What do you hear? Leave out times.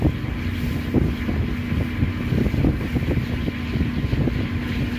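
River passenger ship's engine running steadily under way, with wind buffeting the microphone.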